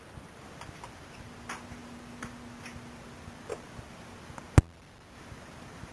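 Light, irregular knocks and ticks of footsteps and a handheld camera being carried through a boat's interior, under a faint steady hum. A single sharp click comes near the end.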